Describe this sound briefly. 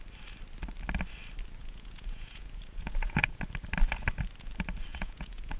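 Mountain bike rattling and clattering as it rolls fast over a rough dirt trail.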